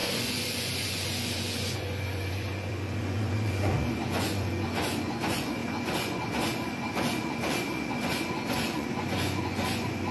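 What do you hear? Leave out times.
Workshop machinery running.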